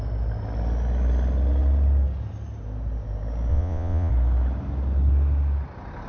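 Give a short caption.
Loud straight-piped diesel semi trucks running hard, in separate passes cut together. In the later part a tractor pulling a dump trailer moves off, its deep exhaust note dipping a few times, with a high whine rising above it.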